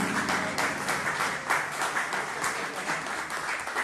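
Audience applauding steadily, dense rapid clapping. A last held accordion note dies away during the first second.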